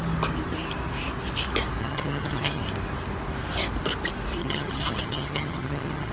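Many small, irregular clicks and smacks, close to the microphone, from a person signing while mouthing the words: lips, breath and hands moving, with no voice.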